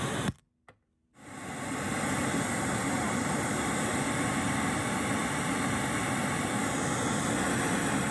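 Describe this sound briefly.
Pink noise test signal played loudly through a 6x9 car-audio speaker.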